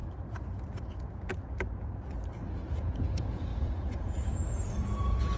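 Scattered small clicks of a flathead screwdriver turning the screw of the hose clamp on the air intake duct at the throttle body, loosening it, over a steady low rumble.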